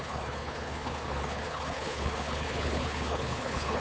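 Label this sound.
bulldozer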